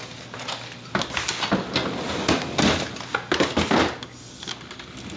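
Cardboard pizza boxes being pushed into a freezer drawer: a run of knocks and scrapes with crinkling of packaging, loudest about two and a half seconds in.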